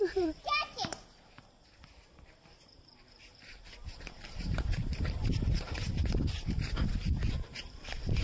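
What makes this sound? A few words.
puppy tug-of-war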